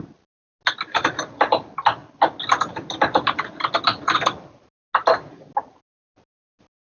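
Computer keyboard being typed on, picked up faintly by a presenter's microphone: a quick run of keystrokes lasting about four seconds, then a short pause and a few more keys.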